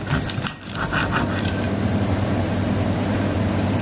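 A table knife sawing through the crisp pork-rind and parmesan crust of a pork chop on a ceramic plate, with short crackly scrapes and clicks in the first second or so. After that a steady low machine hum with a hiss fills the rest.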